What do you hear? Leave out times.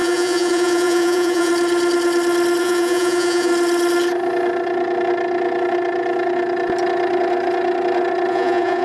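Makita 9820 electric water stone running with a steady hum.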